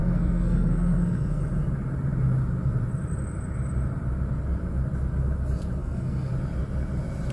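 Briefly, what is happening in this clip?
Low, steady vehicle rumble heard from inside a stopped car with its engine idling, with traffic passing through the intersection.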